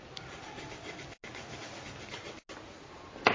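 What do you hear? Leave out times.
Coloured pencil shading on paper: soft, scratchy rubbing strokes.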